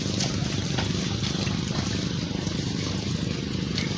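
A small engine running steadily at an even idle-like hum, with no change in speed.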